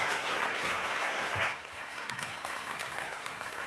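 Audience applauding, loudest for the first couple of seconds and then dying down.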